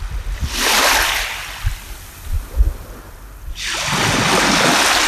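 Small waves washing up onto a pebbly sand beach: a surge of surf wash about a second in, then a longer one from about four seconds in, with a low rumble underneath.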